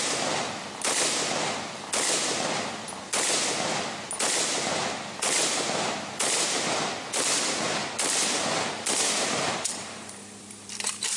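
An I.O. Inc. STG2000 AK-pattern pistol in 7.62x39 firing ten shots, about one a second, each followed by a long echo. A few lighter clicks come near the end.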